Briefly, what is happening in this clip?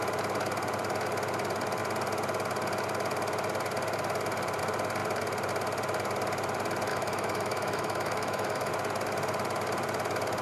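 Cine film projector running, a steady, unchanging mechanical noise.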